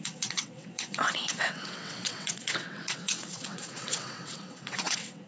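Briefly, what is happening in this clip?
Close-miked handling sounds of nitrile-gloved hands and a marking pencil.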